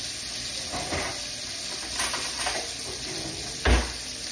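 Hamburger patties frying in a hot cast iron pan, a steady sizzle. A few light clatters and one loud thump about four seconds in.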